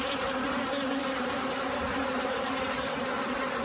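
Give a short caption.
Honeybees buzzing close by, a steady even hum from the wingbeats of many bees, with a couple of brief soft taps.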